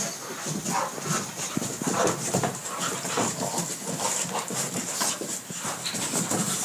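Two dogs play-wrestling: panting and scuffling in a quick, irregular run of short sounds with occasional sharp clicks.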